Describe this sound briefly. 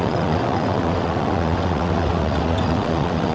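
Steady outdoor night ambience: an even hiss with faint insects chirping in a steady, high, pulsing pattern.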